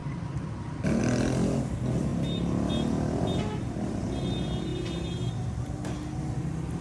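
Road traffic running steadily, with a motor vehicle's engine noise coming in abruptly and louder about half a second in.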